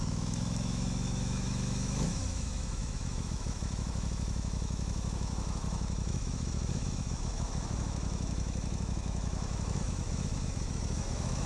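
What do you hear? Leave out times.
Aprilia Tuono 660's parallel-twin engine pulling away and accelerating through the gears, the revs rising and dropping back with each upshift.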